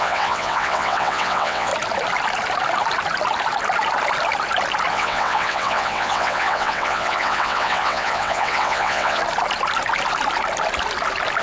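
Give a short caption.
Steady running water of a small stream, trickling and splashing evenly without a break.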